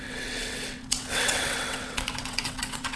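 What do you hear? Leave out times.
Typing on a computer keyboard: irregular runs of keystroke clicks with short pauses between words and commands, over a steady low hum.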